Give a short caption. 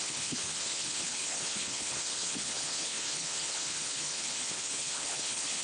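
Steam hissing steadily from a standing narrow gauge steam train.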